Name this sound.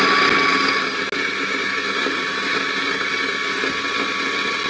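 coffee grinder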